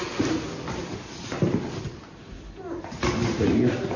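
Cardboard box and packaging being handled while unboxing, with low murmured voices and a short sharp rustle or knock about three seconds in.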